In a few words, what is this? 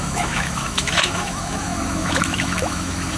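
dog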